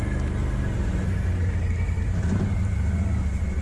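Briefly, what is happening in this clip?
Can-Am Outlander ATV's V-twin engine running while being ridden: a steady low drone with small rises and falls in revs.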